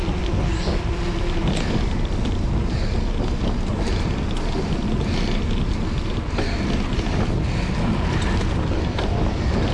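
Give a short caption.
Wind buffeting the microphone of a moving camera: a steady, loud low rumble, with a few faint ticks now and then.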